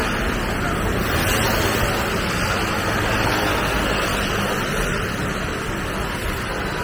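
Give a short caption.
Busy city street traffic: a steady wash of engine and tyre noise from passing vehicles.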